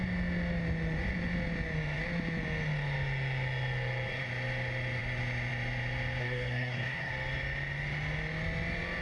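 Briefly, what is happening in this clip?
BMW S1000XR motorcycle's inline-four engine running under way.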